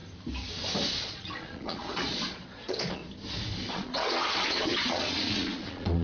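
Water splashing and rushing in several surges as a sturgeon spear plunges through the spearing hole and its rope pays out after it; the loudest rush comes about three and a half seconds in. A sharp thump sounds near the end.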